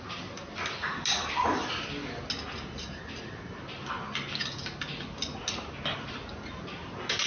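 Small clicks and clinks of a Moto G8 Power Lite's parts being handled and snapped together by hand, with two louder sharp clicks, one about a second in and one near the end.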